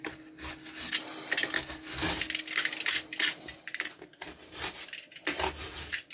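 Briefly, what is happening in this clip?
Irregular snips, clicks and scrapes of a small blade cutting yarn strands along the edge of a hardboard disc on a workbench.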